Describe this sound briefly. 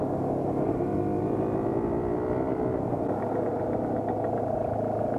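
An off-road motorcycle engine running under way on a dirt track, pulling at a mostly steady pitch.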